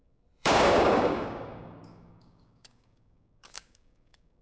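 A single handgun shot about half a second in, echoing off the walls of an indoor range and dying away over about two seconds. A couple of faint clicks follow.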